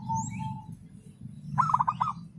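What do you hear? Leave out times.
Zebra dove (perkutut) cooing in its cage.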